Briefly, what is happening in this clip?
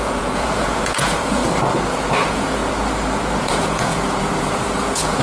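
About half a dozen short, light clicks and taps as a long straight blade is pressed down through a sheet of black clay onto a cutting mat and the cut pieces are handled, over a faint steady hum.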